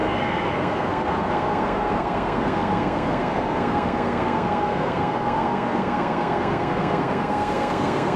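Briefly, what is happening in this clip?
Madrid Metro train standing at the platform, its equipment running with a loud, steady hum and a constant whine.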